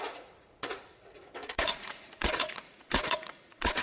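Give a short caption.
CO2-powered Umarex Beretta PX4 Storm .177 air pistol firing.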